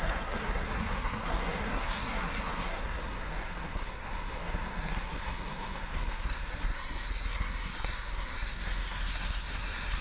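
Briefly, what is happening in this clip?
Czech Railways class 749 'Grumpy' diesel locomotive, with its six-cylinder diesel engine, working under load as it pulls a train away from a standstill.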